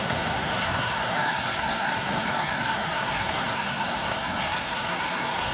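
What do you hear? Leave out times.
Small engine of a backpack suction pump running steadily, drawing air through a sampling tube and filter to collect explosive vapour for remote explosive scent tracing.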